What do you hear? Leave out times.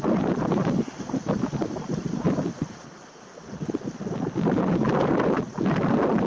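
Wind buffeting the microphone in gusts, with brief lulls between them.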